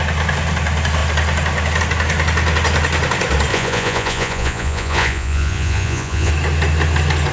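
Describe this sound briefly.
Komatsu D65P crawler dozer's diesel engine running steadily under load as it pushes earth with its blade.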